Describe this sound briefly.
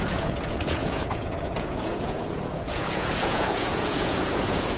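Ride noise from a Volcon Grunt electric off-road motorcycle on a dirt forest trail: a steady rumble of tyres over the ground and wind on the microphone, with no engine note.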